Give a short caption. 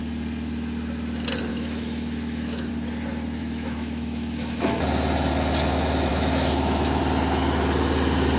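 Engine-driven arch-sheet roll-forming machine on a truck running with a steady hum.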